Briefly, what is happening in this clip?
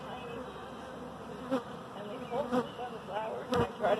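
Honey bee swarm buzzing as it crawls into a hive box: a faint steady hum with individual bees buzzing briefly past the microphone again and again.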